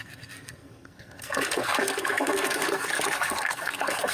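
Water splashing and sloshing as a hand swishes a muddy toy around in a tub of water to wash it, starting about one and a half seconds in.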